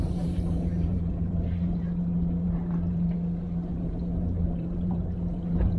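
Fishing boat's engine running with a steady low hum, while water sloshes against the hull.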